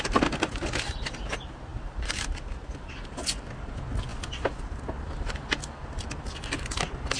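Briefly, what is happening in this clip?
Scattered light clicks, scrapes and rustles of hands fitting the parts and fasteners of a Bison Gear fold-down table onto a Jeep Wrangler tailgate.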